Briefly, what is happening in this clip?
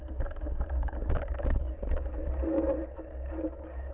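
A bike ridden over a rough, leaf-strewn dirt trail, heard from a handlebar-mounted camera: a steady low rumble of wind and vibration with frequent rattles and knocks.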